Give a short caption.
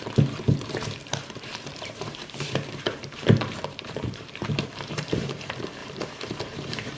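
A hand mixing soft butter, sugar and egg-yolk dough in a plastic bowl: irregular soft squelches and light knocks against the bowl.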